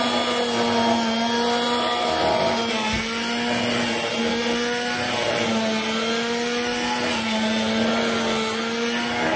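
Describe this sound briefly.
Motorised power tool running continuously under load, its pitch dipping and recovering in repeated waves.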